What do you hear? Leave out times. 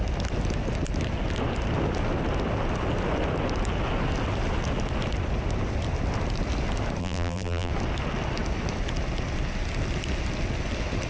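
Wind rumbling on the microphone over a steady hiss of rain, with many scattered sharp ticks throughout.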